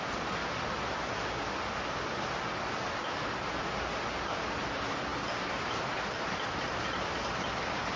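Steady heavy rain falling on the shop roof. From about three seconds in, light metallic clicks as a VW 1915 engine's crankshaft and connecting rods are turned by hand in the open case half.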